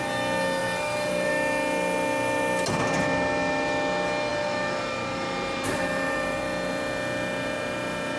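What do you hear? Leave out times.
Hydraulic power unit of a 175-ton Accurpress CNC press brake, its 20 hp motor and pump running with a steady hum of several held tones.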